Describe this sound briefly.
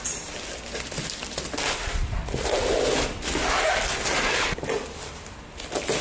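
Plastic bubble wrap crinkling and rustling as it is pulled off a cardboard box.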